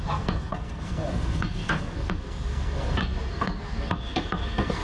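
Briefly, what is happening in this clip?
Heavy butcher's cleaver chopping beef on a wooden log chopping block.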